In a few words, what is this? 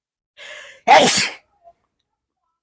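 sneeze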